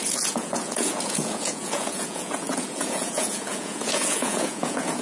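Cardboard box being handled and worked open by hand: a few sharp knocks near the start and about half a second in, then light, irregular scratching and tapping on the cardboard.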